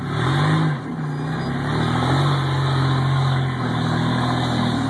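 Rock buggy engine revving hard and easing off again and again as the buggy climbs rock ledges in reverse at full throttle. Near the end there is a short high whistle that rises and then falls.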